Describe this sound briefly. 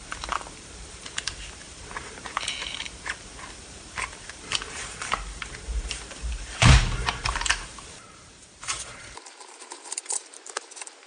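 Hands handling a 1/14 RC truck and its battery and charging plugs: scattered small plastic clicks and rustles.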